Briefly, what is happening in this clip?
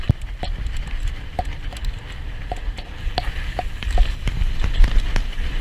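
Mountain bike riding fast down a rough dirt trail: tyres rolling on dirt under a steady rumble, with frequent sharp clicks and rattles from the bike over the bumps.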